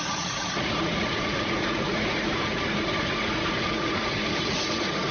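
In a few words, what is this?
band saw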